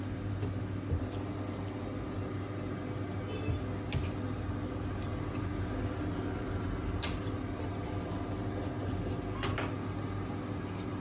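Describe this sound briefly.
Steady hum of a phone screen-separator machine, with a few short sharp clicks scattered through it as a cutting wire is worked under a cracked Samsung Galaxy S9 front glass.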